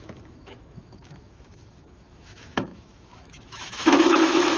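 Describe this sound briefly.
Scattered wooden clicks and knocks from a beer-dispensing wooden chair being worked: a handle pulled, and beer cans knocking through the wooden tower and slot and being handled.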